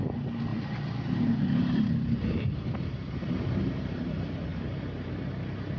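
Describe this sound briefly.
Motorcycle engine running steadily under way, with wind rushing over the microphone.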